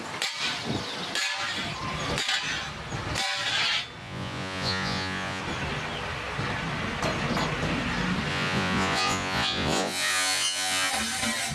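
Hammer blows on a long steel bar resting across a block, four sharp strikes about a second apart, straightening the bar. A few lighter metal clinks follow near the end.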